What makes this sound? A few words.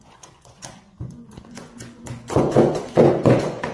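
parrot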